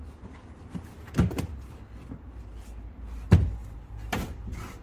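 Carpeted cargo-floor panel and trim in a Nissan 370Z's hatch area being handled and lifted out, giving three thumps with some rustling, the loudest about three and a half seconds in.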